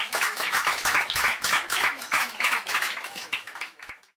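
Small audience applauding, the clapping fading away near the end.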